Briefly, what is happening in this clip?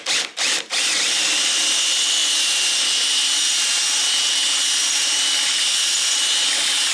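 Cordless drill boring into a spot weld in the sheet steel of a car's front mudguard, to cut only through the first layer and free the joined panel. It starts with a few short stop-start bursts.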